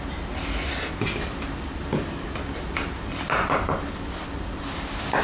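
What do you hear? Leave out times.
Chef's knife slicing through stacked sheets of fish cake and knocking on a wooden cutting board.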